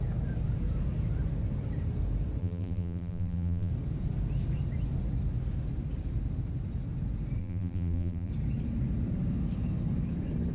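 Steady low rumbling background noise with faint, short bird chirps now and then and a few light clicks.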